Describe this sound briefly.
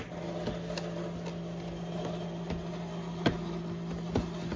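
Plastic side panel of a Can-Am Renegade XXC 1000 ATV being pulled off by hand, its fasteners letting go with several sharp snaps and knocks.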